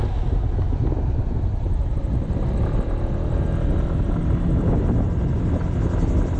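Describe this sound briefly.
Kymco Xciting 250i maxi-scooter's single-cylinder four-stroke engine running steadily while riding along, mixed with heavy wind noise on the helmet-mounted microphone.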